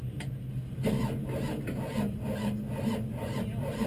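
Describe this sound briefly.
Super Street race car engine idling.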